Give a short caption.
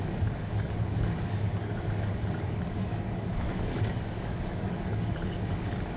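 Steady cabin noise of an Airbus A330 taxiing on the ground: a low rumble of engines and airframe, with a faint steady high tone above it.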